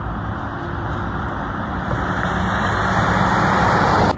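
Road traffic: a passing vehicle's tyre and engine noise, a steady hiss that grows louder over the last couple of seconds as it approaches, then cuts off suddenly near the end.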